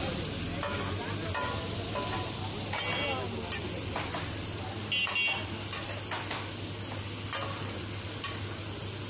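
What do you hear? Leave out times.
Chicken pieces sizzling on a large flat iron griddle while a metal spatula scrapes and clanks against its surface, turning the meat. A steady sizzle runs under irregular sharp metal strokes.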